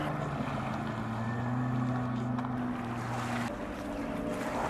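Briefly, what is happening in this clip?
A distant personal watercraft engine drones across the lake, its pitch rising and falling a few times. Small waves wash repeatedly over a concrete boat ramp and shore rocks.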